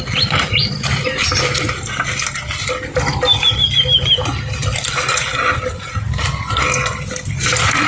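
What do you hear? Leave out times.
Wooden sticks scraping and knocking inside a clay pot, with a low rumble throughout.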